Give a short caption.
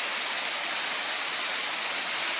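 Steady rush of water pouring over a low concrete weir, an even hiss with no breaks.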